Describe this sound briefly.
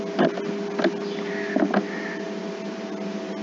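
Steady low electrical hum on the recording.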